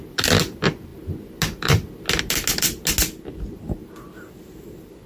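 Cloth being pulled and swept across a cutting table: a quick run of sharp rustles, flaps and bumps over about three seconds.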